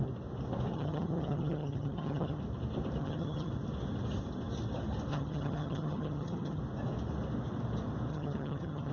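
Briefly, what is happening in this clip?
Cabin running noise of an AREX express electric train, a Hyundai Rotem multiple unit, moving along the line: a steady low rumble of wheels on track heard through the carriage.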